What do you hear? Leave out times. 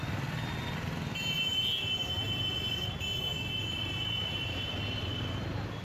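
Busy street traffic heard from a moving vehicle.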